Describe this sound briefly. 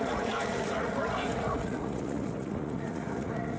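A pack of AX-class stock outboard racing runabouts running flat out, their small two-stroke outboards keeping up a steady high drone. Pitches bend up and down as the boats pass and round the turns.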